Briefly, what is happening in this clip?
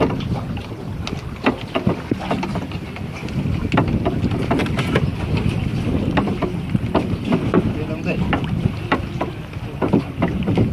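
Sea water slapping against the hull of a small wooden fishing boat, with wind on the microphone and scattered knocks and clicks from the boat.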